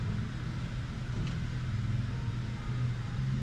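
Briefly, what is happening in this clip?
Steady airport-terminal ambience: a continuous low hum and rumble of ventilation and building machinery, with no distinct events.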